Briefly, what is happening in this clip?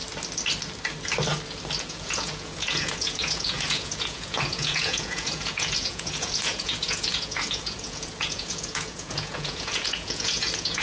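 Stuffed qatayef pancakes frying in hot oil in a pan.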